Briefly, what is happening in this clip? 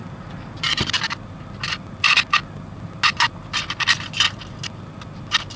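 Small plastic model-kit parts clicking and scraping as they are handled.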